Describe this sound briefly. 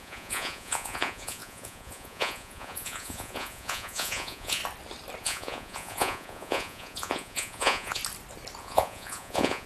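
Close-miked chewing of mutton curry and rice, with many irregular wet mouth clicks and smacks, mixed with the squish of rice and curry being mashed together by hand.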